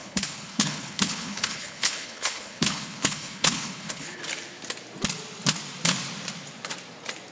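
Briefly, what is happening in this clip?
Armed drill team marching with rifles on a hard arena floor.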